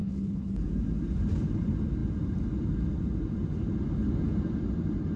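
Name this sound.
airplane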